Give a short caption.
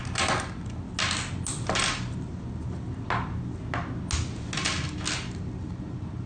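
Plastic LEGO bricks clicking together in the hands and being set down on a wooden floor.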